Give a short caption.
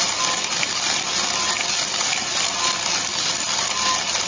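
Green coffee beans tumbling in the steel drum of a 3 kg Mill City coffee roaster, a steady, dense rattle of beans clattering against the drum.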